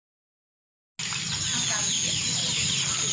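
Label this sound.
birds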